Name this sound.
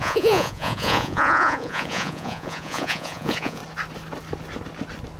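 dog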